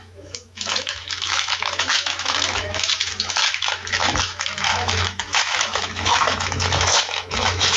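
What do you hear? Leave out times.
Foil wrapper of a 2016 Prizm football card pack being torn open and crinkled. A few light clicks come first.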